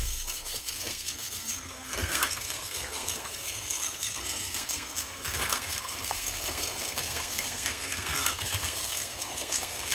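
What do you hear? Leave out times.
Battery-powered Plarail toy trains running on blue plastic track: a steady high motor whir with many small clicks and clacks of wheels over the track joints.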